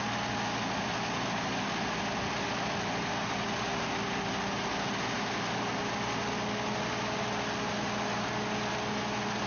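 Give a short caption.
Sakpattana KM AMT corn combine harvester running steadily while harvesting: an even engine drone with a constant hum and a faint whine that wavers slightly in pitch.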